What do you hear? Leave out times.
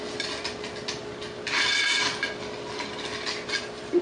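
Small objects being handled by hand.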